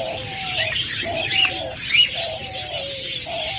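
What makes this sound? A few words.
dove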